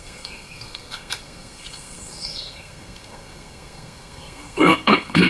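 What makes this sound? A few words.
bird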